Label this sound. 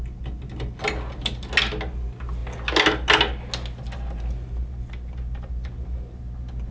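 cable connector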